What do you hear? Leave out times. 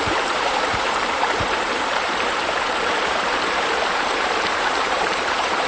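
Steady rushing and splashing of water falling over rocks, as from a small garden waterfall.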